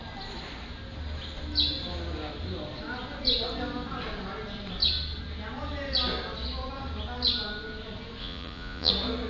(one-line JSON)
{"title": "馬祖村, Nangan Township - Small village streets", "date": "2014-10-15 09:04:00", "description": "Small village streets, Small village mall, Birds singing", "latitude": "26.16", "longitude": "119.92", "altitude": "19", "timezone": "Asia/Taipei"}